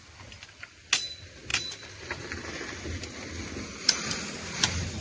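A few sharp snaps and cracks of a green cane stalk being broken and stripped by hand, with leaves and brush rustling from about halfway.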